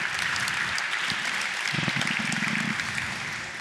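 Audience applauding: a dense patter of many hands clapping that slowly dies away.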